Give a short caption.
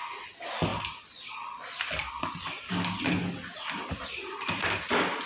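Sheets of paper being handled and rustled on a desk, with scattered light knocks and thunks as things are moved about.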